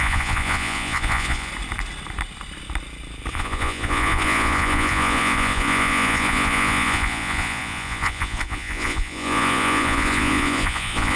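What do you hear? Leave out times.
Dirt bike engine under hard throttle on a motocross track, revving up in long pulls and dropping off sharply several times as the rider backs off into corners.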